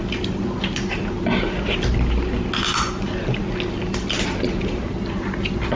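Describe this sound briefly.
Close-up eating sounds: boiled blue crab shells being cracked and picked apart by hand, with chewing and irregular sharp clicks and cracks. A faint steady hum runs underneath.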